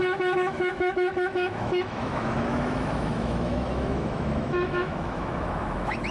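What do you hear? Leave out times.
Lorry air horns sounding as trucks drive past.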